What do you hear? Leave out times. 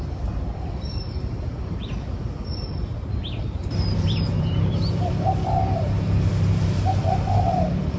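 Spotted dove cooing.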